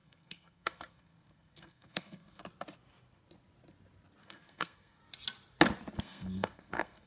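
Sporadic clicks and short scrapes of a box cutter and hand on a cardboard box as its seal is cut, with a louder scrape a little after five and a half seconds in.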